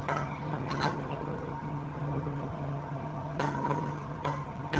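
Metal cooking utensils clinking and knocking against cookware as sauced pasta is mixed: about six sharp clinks, a few in the first second and more in the last two seconds, some ringing briefly. A steady low hum runs underneath.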